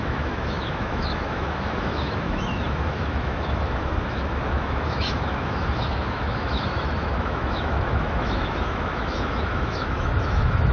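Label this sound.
diesel locomotive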